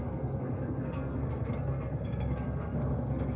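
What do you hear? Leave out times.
Leyland lorry's diesel engine running steadily on the highway, heard from inside the cab.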